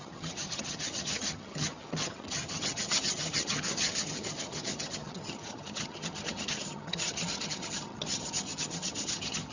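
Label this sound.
wire brush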